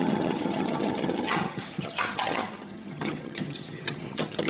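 Brother Strong and Tough computerized sewing machine stitching hemp cord onto heavy leather with a zigzag stitch, running at an even pace. It stops about a second in, and a few scattered clicks follow.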